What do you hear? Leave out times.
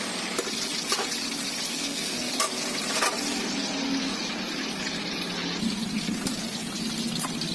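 Steady sizzle of frying oil, with scattered taps of a cleaver on a wooden cutting board.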